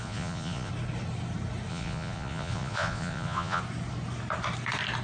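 White plastic cones of a Nina Ottosson puzzle feeder knocking and rattling on its red plastic base as a cat noses and paws them aside to get at food: a few sharp clicks in the second half, the last ones in a quick cluster, over a steady low hum.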